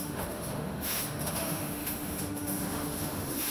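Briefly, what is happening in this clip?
ITALPACK PACK25 automatic flour packing machine running, with a steady low mechanical hum.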